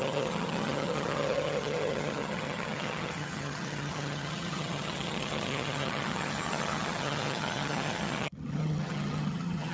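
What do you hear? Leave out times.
Truck engines running as trucks drive past on a road, over general road traffic.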